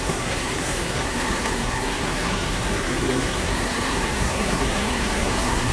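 Steady hum of a slowly moving car's engine and air conditioning, heard from inside the cabin.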